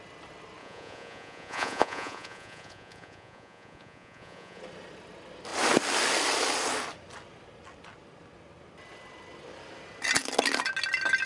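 A car tyre crushing objects on asphalt one after another: a short crackle about one and a half seconds in as a foil-wrapped chocolate bar is flattened, a loud crunching for about a second as a bag of cornflakes bursts under the wheel, then near the end a sharp crack and clinking crackle as a brittle yellow object shatters into pieces.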